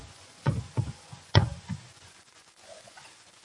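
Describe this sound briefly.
Computer keyboard keystrokes and mouse clicks.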